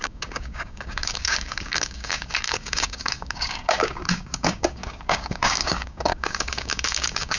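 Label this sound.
plastic packaging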